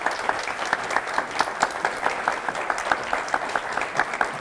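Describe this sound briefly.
An audience applauding in a hall after a speech.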